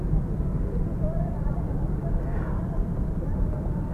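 Outdoor ambience: a steady low rumble with faint distant voices.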